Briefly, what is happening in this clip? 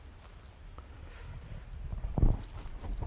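Footsteps on dry leaf litter and dirt along a forest trail, irregular and soft, over a steady low rumble on the handheld camera's microphone.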